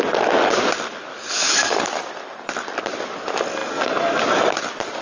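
Consumer fireworks going off: a string of sharp bangs, with bursts of dense crackling and a short hissing rush about one and a half seconds in.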